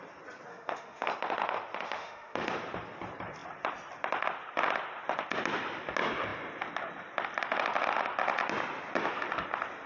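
Aerial fireworks going off in quick succession: many sharp bangs with crackling between them, densest in the second half.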